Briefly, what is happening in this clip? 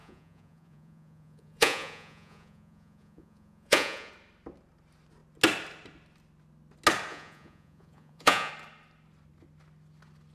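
Hand staple gun firing staples through airtight membrane into the timber window frame.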